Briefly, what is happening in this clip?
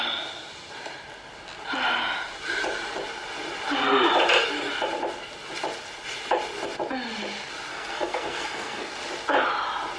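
Intermittent voices with clinks and knocks of crockery and cutlery in a kitchen.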